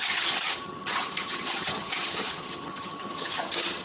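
Plastic flatbread packaging being handled, crinkling and rustling in irregular crackly bursts.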